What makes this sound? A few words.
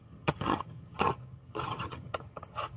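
coconut scraping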